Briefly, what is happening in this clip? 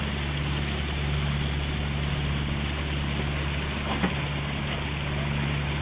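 A boat's engine running steadily under way, a constant low drone heard from on board.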